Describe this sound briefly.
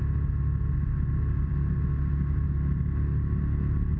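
BMW R1200C's boxer twin engine running steadily as the motorcycle cruises along the road, with wind and road noise.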